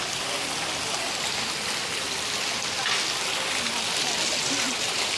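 Small water-jet fountain splashing into a shallow pool, giving a steady wash of water noise.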